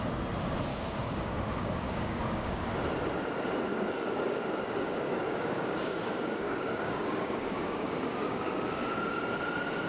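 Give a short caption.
New York City subway train running along the rails through a station, a steady rumble of wheels on track. High wheel squeal comes and goes over it and rises in pitch a few times, with occasional sharp clicks.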